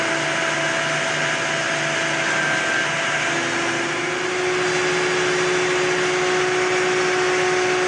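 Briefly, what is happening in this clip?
Mobile crane's diesel engine running steadily under load, with a hum of several steady tones.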